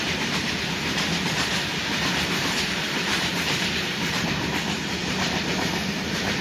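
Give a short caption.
Loaded steel-coil freight wagons rolling past close by, their wheels on the rails making a steady, loud rolling clatter.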